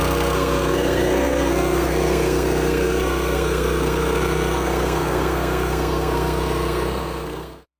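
Honda small engine on a 2500 PSI pressure washer running at a steady speed, its carburettor freshly cleaned. The sound cuts off abruptly near the end.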